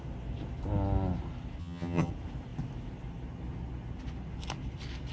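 Steady low rumble of motor traffic, with a few sharp clicks and taps from the cardboard phone box and its plastic tray being handled. A short wavering pitched sound comes about a second in.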